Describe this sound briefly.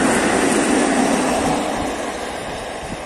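Freight train of a locomotive and open freight wagons passing close by on the track.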